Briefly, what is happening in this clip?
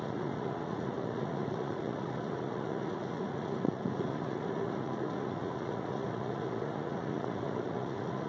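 Steady machine hum with a faint constant tone running under it. It briefly dips.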